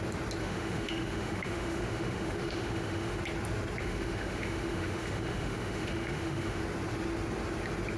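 Cooking oil pouring from a bottle into a frying pan: faint scattered glugs and drips over a steady low hum.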